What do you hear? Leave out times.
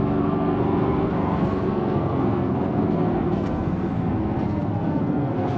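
Hino Blue Ribbon II city bus (PKG-KV234L2) heard from inside, its six-cylinder diesel engine and drivetrain running steadily under way.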